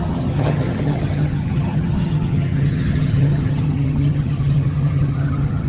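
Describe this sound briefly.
Street noise heard while walking with a phone: a low, fluctuating rumble from wind on the microphone and road traffic.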